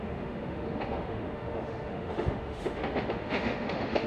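New York City subway train wheels clattering over rail joints and switches, the clicks growing louder and quicker in the second half as the train draws nearer.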